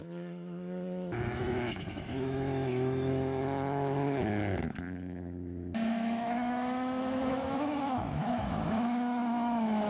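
Rally car engines running at high revs on a gravel stage, heard as several cut-together passes. Each pass is a steady, high engine note that jumps abruptly at the cuts. In the last few seconds the note climbs slowly as a car comes closer.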